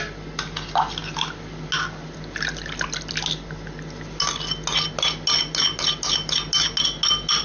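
Marinade pouring and dripping from a ceramic bowl onto meat in a stainless steel tray. Then a metal spoon scrapes and taps the bowl, making a quick run of clinks, about four a second.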